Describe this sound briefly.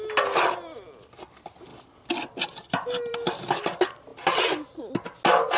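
Flat metal ash tool scraping and stirring wet ash mixed with clay oil-dry absorbent across the steel floor of a fire pit, in irregular short strokes with gritty scrapes and metal clinks.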